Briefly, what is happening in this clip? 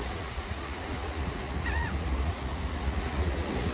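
Steady wind and surf noise, with wind rumbling low on the microphone.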